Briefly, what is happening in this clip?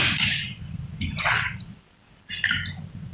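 Steel spoon stirring tamarind water in a glass bowl, with scraping and small splashes coming in short, irregular bursts.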